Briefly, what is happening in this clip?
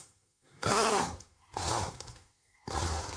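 Car windshield-wiper motor driving the track of a homemade cardboard model snowmobile over a wooden floor.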